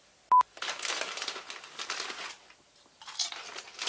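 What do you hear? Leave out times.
Crinkling of a plastic snack packet and crunchy chewing, in several spells of rustling with small clicks between.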